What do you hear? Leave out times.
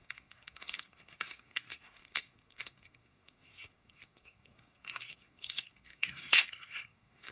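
Hands handling slime add-ins and their plastic packaging and containers: crinkling, crackling and sharp clicks in bursts, with quieter pauses between them.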